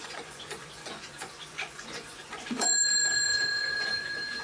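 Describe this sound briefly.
Antique American 8-day mantel clock ticking.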